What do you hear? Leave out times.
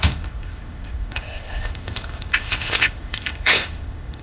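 Mechanical clicks and clunks from a Pioneer KEH-1930R car cassette radio as its tape mechanism and front-panel buttons are worked.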